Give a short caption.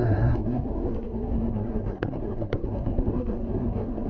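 Kawasaki Ninja 1000SX's inline-four engine running under way.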